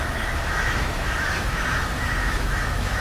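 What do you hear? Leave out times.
Crows cawing over and over, faint.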